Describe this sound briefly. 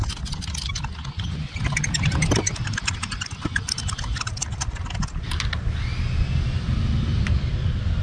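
Metal hand tools clicking and clinking as a ratchet and socket extensions unscrew a spark plug from a Chevy Cruze 1.4-litre turbo engine.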